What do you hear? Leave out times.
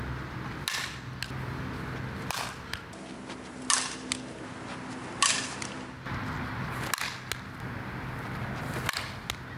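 A softball bat hitting softballs in batting practice.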